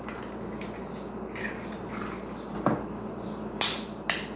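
Eggs tapped and cracked on the rim of a bowl: a few sharp knocks, the loudest about two and a half seconds in and two more close together near the end, over a steady low hum.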